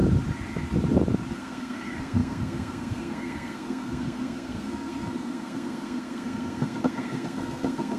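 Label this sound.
wind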